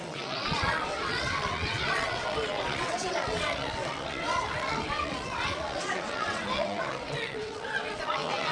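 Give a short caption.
Overlapping chatter of sideline spectators, mixed with children's voices calling out.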